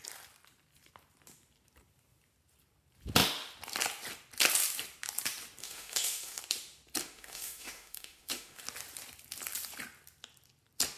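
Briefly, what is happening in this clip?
Hands squishing and kneading slime packed with foam beads and glitter: irregular sticky, crackling squishes and pops.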